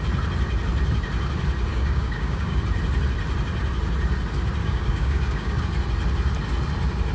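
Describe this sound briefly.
Diesel-electric freight locomotives idling while standing still, a steady low rumble with a faint hum above it.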